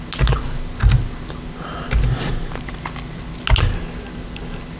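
A few scattered, faint clicks of a computer keyboard and mouse as dimension values are entered, the loudest about two-thirds of the way through, over a faint steady low hum.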